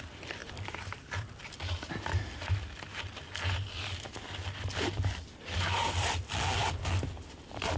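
Close handling noise of hands working a trail camera loose from a tree trunk: scattered clicks, rubbing and zip-like rasps, with jacket fabric rustling. The loudest rasps and a sharp click come near the end.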